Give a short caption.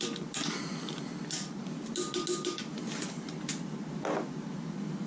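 Click-type torque wrench clicking over and over at irregular intervals, many clicks with a short metallic ring, as motor mount bolts are checked at its 40 ft-lb setting.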